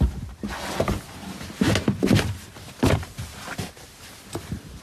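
Dull thumps and rustling from someone moving about on the carpeted floor of a motorhome and handling the floor mats: a string of knocks, the loudest about two and three seconds in, dying away near the end.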